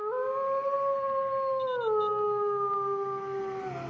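A truck horn giving one long single-note blast. Its pitch steps up just after it starts, drops about two seconds in and then sags slowly as the air pressure falls.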